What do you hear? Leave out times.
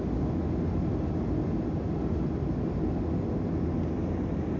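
Steady cabin noise of a Boeing 737-400 on final approach, heard from inside the cabin over the wing, with flaps extended: the CFM56-3 turbofan engines and airflow.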